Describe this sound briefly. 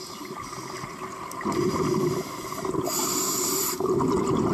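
Scuba diver breathing through a regulator underwater.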